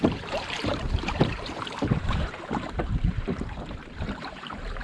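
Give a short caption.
Wind buffeting the microphone over water splashing and slapping against the hull of a sailing kayak under way, in uneven gusts.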